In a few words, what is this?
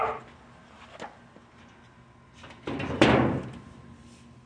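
sheet metal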